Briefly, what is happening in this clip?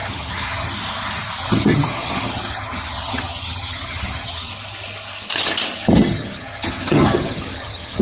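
Potato strips deep-frying in hot oil: a steady sizzle.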